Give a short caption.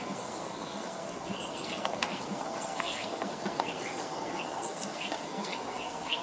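Great spotted woodpecker pecking at a dead branch.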